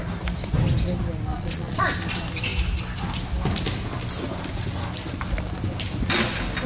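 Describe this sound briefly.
Hoofbeats of a pony cantering and jumping on indoor arena footing, with scattered sharper knocks.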